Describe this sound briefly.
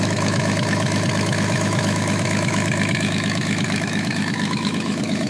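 A 1946 Oliver 70 tractor engine idling steadily through twin straight chrome exhaust stacks fed by a split exhaust manifold.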